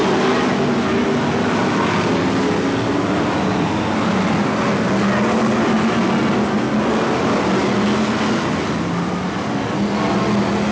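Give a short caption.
Several BriSCA F1 stock cars' V8 engines racing on a shale oval, a continuous loud engine noise whose pitch rises and falls as the cars lift off and accelerate through the bends and pass close by.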